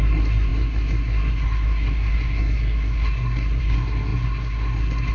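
A steady low hum with a faint, thin, high steady tone above it and no distinct sounds: room tone.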